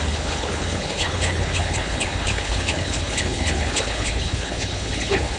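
Low, steady rumble of a car idling, with a run of light ticks, about three a second, starting about a second in.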